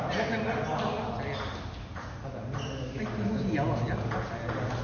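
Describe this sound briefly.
Table-tennis balls clicking off paddles and the table in rallies, an irregular run of sharp ping-pong hits, with voices alongside.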